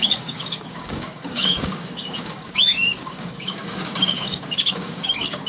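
Caged canaries chirping: scattered short, high calls and whistled notes, some sliding up or down in pitch.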